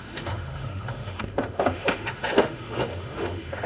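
Hands working a paper template against the aluminium engine cowling: irregular light taps, clicks and rustles over a low steady hum.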